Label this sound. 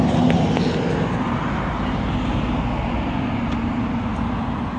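vehicle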